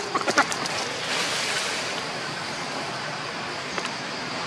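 Outdoor ambience: a few brief, sharp sounds in quick succession in the first half-second, over a steady high background hiss.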